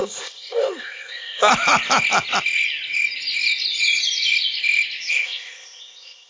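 Rapid high chirping calls repeating about four times a second, fading out toward the end. A cluster of sharp knocks comes about one and a half seconds in, and two short falling tones near the start.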